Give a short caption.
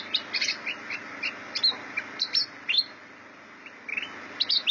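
Black-crested bulbul (Pycnonotus melanicterus) singing in its cage: quick runs of short, sharp chirping notes, many of them sweeping upward in pitch, broken by brief gaps, with a steady background noise underneath.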